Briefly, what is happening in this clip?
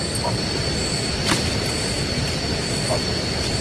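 Bamboo strips being handled and split with a machete.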